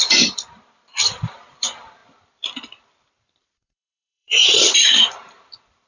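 Close-up eating sounds: forks clicking and clinking against plates in short separate taps, then a longer slurp of palabok noodles about four and a half seconds in.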